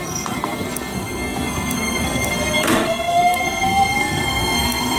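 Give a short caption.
JR 287 series limited express electric train pulling out, its traction motors whining in a tone that rises steadily in pitch as it picks up speed.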